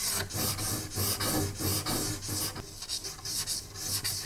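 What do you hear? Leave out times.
Charcoal stick scratching across drawing paper in quick, repeated sketching strokes.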